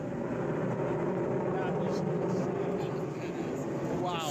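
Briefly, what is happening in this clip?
USAF Thunderbirds F-16 Fighting Falcon jet passing overhead.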